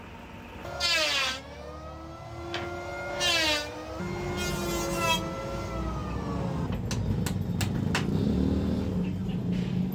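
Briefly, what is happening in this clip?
An engine revving up and down several times, its pitch sliding, the loudest sounds here.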